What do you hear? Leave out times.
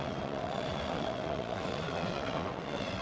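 Autorack freight cars of a CSX train rolling past at speed, a steady loud rumble of steel wheels on rail with clicks over the rail joints and brief high wheel squeals.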